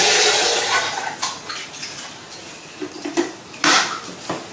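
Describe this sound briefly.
Aluminium rice pot knocking and clanking as a baby monkey grips its rim and scoops cooked rice out by hand.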